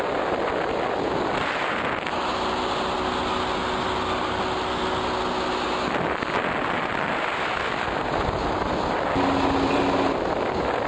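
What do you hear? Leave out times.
Wind buffeting the microphone with a motor running underneath, a faint hum coming and going in it.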